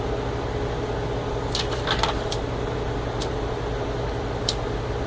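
A steady mechanical hum, with a few faint clicks through the middle.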